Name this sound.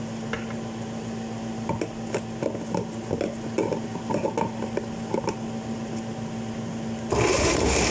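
juicer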